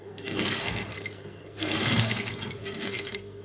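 Sewing machine stitching in two short runs, the first about a second long and the second, a little louder, about a second and a half, with a brief stop between.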